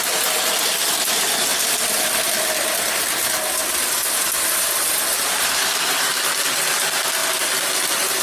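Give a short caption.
Model diesel locomotive pulling freight cars around a layout: a steady electric-motor whine with the fine clatter of wheels running over the track.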